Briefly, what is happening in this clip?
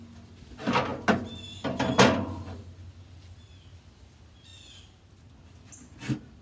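Steel cooking grates of a pellet grill clanking and rattling against the grill body as they are lifted out.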